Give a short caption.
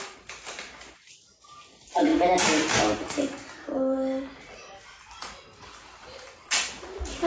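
Children talking in snatches, with intermittent crinkling and rustling of plastic bags being squeezed and handled as squishy-toy stuffing.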